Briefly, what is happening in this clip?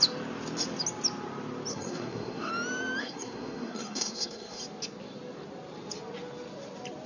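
Macaques squeaking: a run of short, high, falling squeaks and chirps.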